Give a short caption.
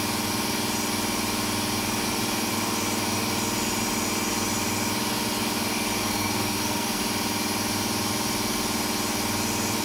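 A Haas VF-3 CNC vertical mill cutting an aluminium block: a loud, steady machining noise with the spindle's whine held at a constant pitch.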